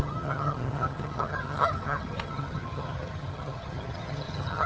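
Waterbirds on the lake calling: several short, harsh, honking calls in a few clusters, the loudest near the end, over a steady low rumble.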